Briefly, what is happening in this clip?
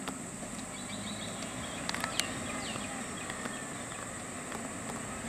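Low steady rumble of idling vehicle engines from cars and a bus stopped on the road, under a constant high hiss.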